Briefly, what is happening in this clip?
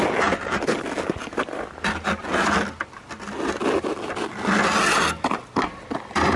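Footsteps crunching and scuffing on packed snow and ice, uneven and continuous.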